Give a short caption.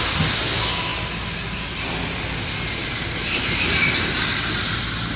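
Electric RC cars running laps, their motors whining up and down in pitch over a steady rush of tyre noise. A steady low hum sits underneath.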